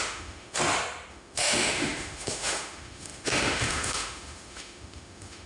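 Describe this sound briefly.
Hands squeezing, pressing and stretching glossy slime mixed with foam beads.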